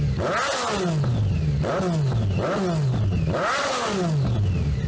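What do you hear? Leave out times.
Yamaha MT-09's three-cylinder engine free-revving through a Scorpion Serket Taper exhaust.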